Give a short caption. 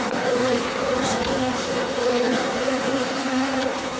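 Honey bees from a package colony buzzing in and around their cardboard shipping box, a steady hum.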